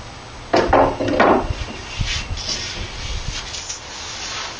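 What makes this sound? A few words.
router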